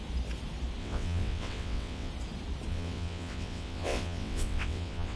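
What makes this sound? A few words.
footsteps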